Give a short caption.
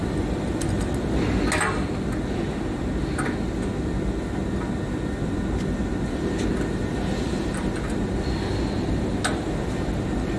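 Steady low machine hum with a few short, sharp metallic clinks of a wrench working the flange bolts on a diffusion pump body.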